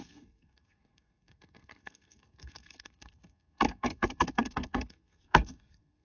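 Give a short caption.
Wet particle mix and groundbait being scooped from a plastic bucket and dropped into a carp bait boat's hopper, rustling and squelching.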